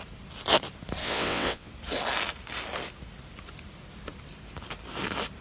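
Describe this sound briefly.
A painting tool scraping and rubbing oil paint across a stretched canvas in several separate strokes.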